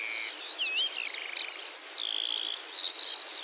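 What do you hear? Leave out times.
Dawn chorus of songbirds: many overlapping chirps, trills and quick whistled glides, continuous, over a steady background hiss.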